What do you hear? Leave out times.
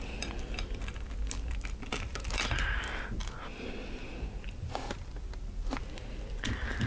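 Close-miked fingers handling sauce-coated braised shrimp, with irregular small crackles and sticky clicks from the shells as they are lifted from the plate and turned over.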